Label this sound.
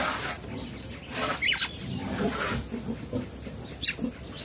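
red-cowled cardinal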